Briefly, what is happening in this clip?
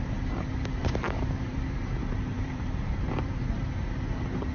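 Car engine idling steadily as it warms up after a cold start in −22 °C weather.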